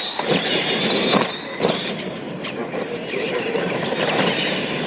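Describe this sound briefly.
Two radio-controlled monster trucks racing flat out over dirt ramps: their electric motors and geartrains whine high and steady, dipping briefly as they leave the ground, with tyres churning dirt and sharp knocks as they land jumps.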